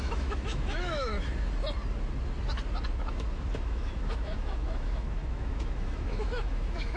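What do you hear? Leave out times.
Mercury Marauder's V8 heard from inside the cabin at full throttle.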